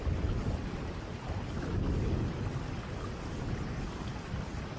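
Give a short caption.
Steady rain falling.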